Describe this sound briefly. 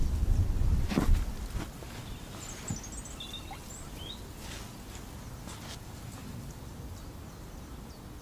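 Outdoor ambience.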